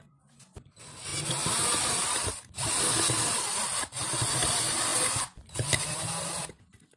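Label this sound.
drill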